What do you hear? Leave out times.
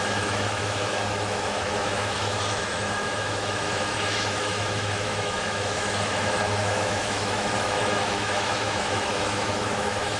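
Aerospatiale AS332L1 Super Puma helicopter running on the ground with its rotors turning: a steady high turbine whine from its twin Turbomeca Makila turboshafts over a pulsing low rotor beat.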